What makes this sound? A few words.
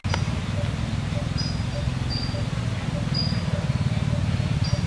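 birds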